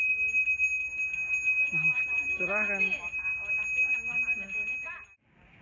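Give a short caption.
Balinese priest's hand bell (genta) rung without pause, making one steady high ringing tone, with voices over it at times.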